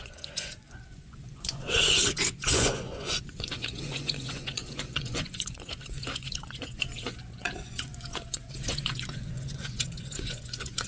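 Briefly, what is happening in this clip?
Close-miked chewing of soft mushrooms in a thick spicy broth, with wet mouth clicks and smacks and a spoon scraping in the bowl.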